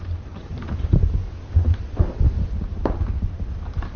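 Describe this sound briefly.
Six-day-old kittens suckling at their mother, making scattered small clicks and smacks, over a low continuous rumble.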